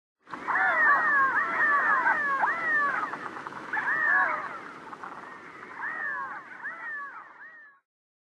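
A flock of redhead drakes giving their catlike, meowing courtship calls, many overlapping at first and fewer after the middle, stopping shortly before the end.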